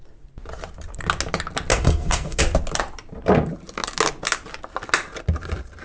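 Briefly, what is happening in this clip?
Plastic packaging crinkling and tearing as a hardware part is unwrapped by hand, in a dense run of sharp crackles.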